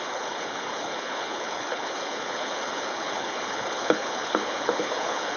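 Steady background hiss with a few short soft ticks, most of them in the second half.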